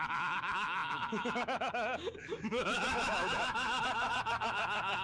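Loud, long evil laughter in rapid 'ha-ha' pulses, with a short break about two seconds in.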